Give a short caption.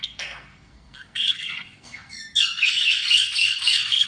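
Budgerigars chirping and chattering in quick short calls and squawks.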